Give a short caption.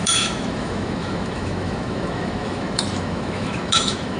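Scattered clinks and knocks of kitchenware: a spoon and glass bowl against a stone mortar, some with a short glassy ring.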